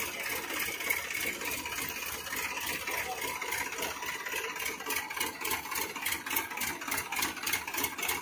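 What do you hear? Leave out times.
Swaraj 744 FE tractor's three-cylinder diesel engine running with a rapid, even beat.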